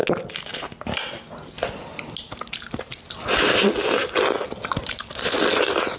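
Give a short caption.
Raw botan shrimp shells crackling and clicking as they are peeled apart by hand close to the microphone, with three louder stretches of crunching.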